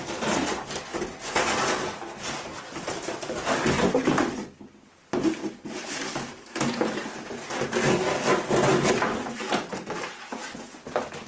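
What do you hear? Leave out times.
Extrema Ratio Task C folding knife cutting and sawing through corrugated cardboard, with the board ripping and tearing as it goes: rasping strokes one after another.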